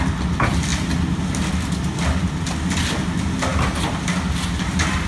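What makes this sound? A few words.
bricks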